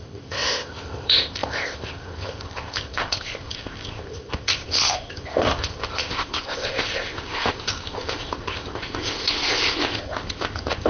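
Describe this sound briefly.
Close-miked chewing and biting of a meal of millet dhido and chicken curry eaten by hand, with wet mouth smacks and scattered short crunches.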